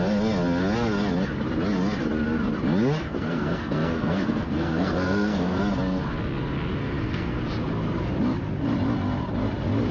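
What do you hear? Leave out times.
TM Racing 250 motocross bike's engine heard close up from on board, revving hard and dropping back again and again as the rider accelerates, shifts and rolls off the throttle over the dirt track.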